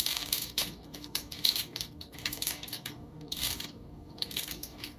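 Plastic candy wrapper crinkling and tearing as it is peeled by hand off a chocolate-coated marshmallow lollipop, in faint, irregular crackles.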